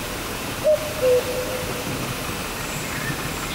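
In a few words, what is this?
bird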